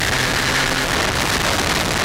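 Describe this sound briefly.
BMW K1200R Sport's inline-four engine running steadily at cruising revs.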